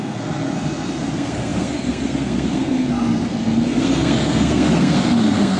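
Double-decker city bus driving past close by: its diesel engine hums with a slowly wavering pitch over street traffic noise. It grows louder as the bus comes alongside, loudest about four and a half to five and a half seconds in.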